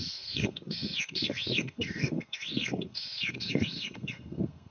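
Latham's snipe calling from a perch: its breeding-season call repeated over and over in a quick series, each note sweeping down and back up in pitch, stopping about four seconds in. Irregular low-pitched noise runs beneath.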